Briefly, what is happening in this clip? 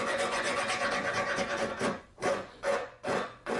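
Hand file scraping over the horn-capped tip of a yew bow limb, rounding off its edges.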